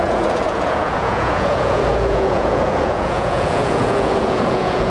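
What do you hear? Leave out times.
Articulated lorries, a DAF XG tractor unit among them, passing close at motorway speed: a steady roar of tyres and engines, with a whine that slowly drops in pitch as each one goes by.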